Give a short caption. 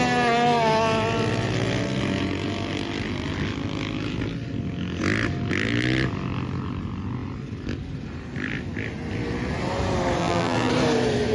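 Engines of racing snowmobiles and a dirt bike passing on the ice.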